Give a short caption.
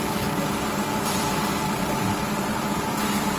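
Small stationary engines of grass chopper machines (forage choppers) running steadily together while green fodder is fed through and chopped, with a few short knocks from the cutting.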